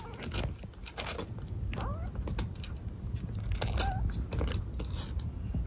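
Kitten suckling milk from a nursing bottle: faint, quick wet clicks of sucking, with a few tiny squeaks about every two seconds.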